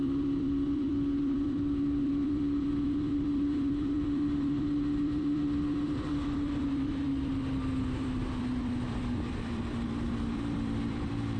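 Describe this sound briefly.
Brixton BX5 motorcycle engine running under way, over a steady rush of wind.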